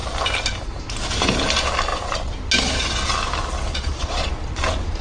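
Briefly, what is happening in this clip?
Peanuts being stirred with a wooden spoon as they roast in a pot, rattling and scraping with many irregular clicks over a low steady hum.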